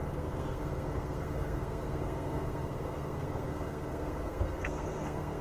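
Steady low background hum and hiss with no speech, and a few faint clicks near the end.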